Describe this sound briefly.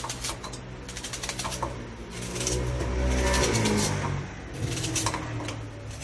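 Chef's knife slicing through a raw onion held in the hand: a series of faint, crisp cuts, with onion pieces dropping into an empty stainless steel pot.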